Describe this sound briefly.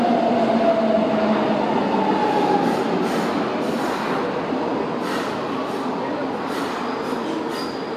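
São Paulo Metro train pulling into an underground station. The running rumble of wheels on rail grows loud as the cars pass close, with a whine that falls in pitch as the train slows.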